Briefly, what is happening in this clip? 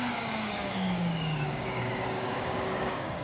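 Router on a CNC Shark switched off and spinning down.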